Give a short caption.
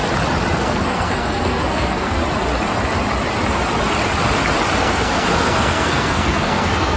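Steady rush of water from the Rain Oculus, a large acrylic whirlpool fountain, as water swirls around the bowl and pours down through the hole at its centre.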